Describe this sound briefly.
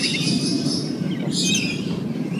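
Lorikeets chattering with many short, shrill chirps and squawks that overlap, over a steady low murmur of background noise.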